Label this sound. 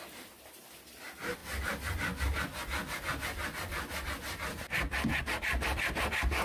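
hand saw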